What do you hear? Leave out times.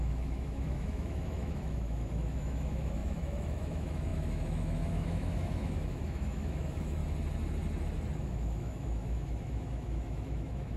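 Scania L94UB bus's Scania DSC9 six-cylinder diesel engine heard from inside the cabin while under way.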